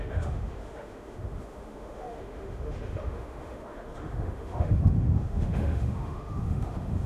G20 meltdown protest police barricade